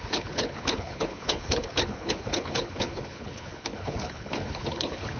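Small boat moving on the water: a dense run of irregular splashes and clicks over a steady low rumble.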